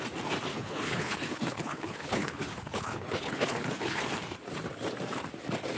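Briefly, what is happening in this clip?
Steady wind rushing and buffeting the microphone on the open sea shore, mixed with the wash of surf.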